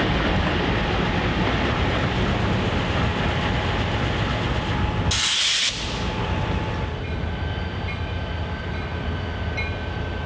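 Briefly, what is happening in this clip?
Diesel locomotive and train running with a steady low engine rumble.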